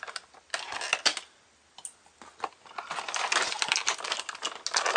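Small snips clicking as they cut the ties holding a toy in its clear plastic packaging, then a brief lull, and from about three seconds in a steady crackling rustle of the plastic tray as the toy is pulled out.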